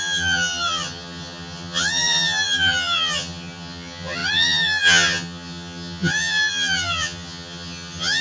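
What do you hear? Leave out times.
A kitten meowing repeatedly, about nine high-pitched meows that each rise and fall in pitch, while fleas are picked from its fur.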